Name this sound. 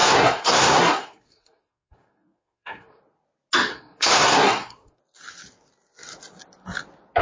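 power drill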